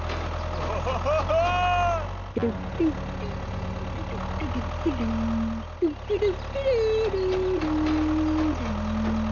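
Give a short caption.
A steady low tractor-engine drone runs throughout.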